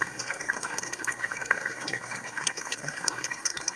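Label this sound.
simmering soup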